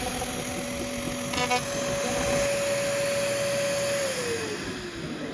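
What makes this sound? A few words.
CNC router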